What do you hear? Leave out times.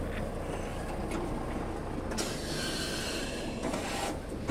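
Potato harvester running: the loud, steady clatter of its rod-web conveyors carrying potatoes, over a low drone.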